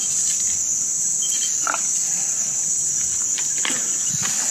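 Field insects chirring in a steady, high-pitched chorus, with two short light clicks about two and four seconds in as the wire grill basket holding the fish is handled.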